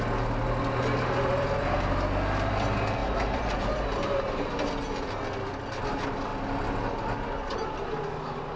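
Ursus 3502 tractor's diesel engine running steadily under load while it drives a Ditta mower chopping pruned orchard branches, with scattered light clicks over the engine hum.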